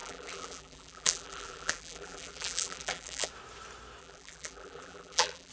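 Insulated copper wires rustling and scraping as they are pulled out of the metal armour of BX cable, with a few sharp clicks and taps scattered through.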